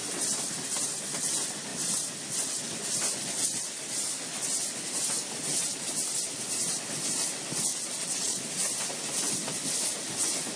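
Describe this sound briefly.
Narrow-gauge steam tank locomotive 298.102 running, heard from on board.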